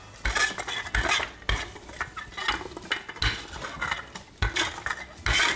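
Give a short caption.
Wooden rolling pin rolling out yeast dough on a floured countertop: a run of irregular knocks and thuds as the pin is pushed and lifted, with a scraping rolling noise between them.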